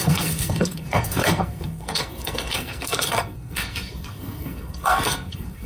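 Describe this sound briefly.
Irregular clicks and clatter of small hard tools and parts being handled and set down.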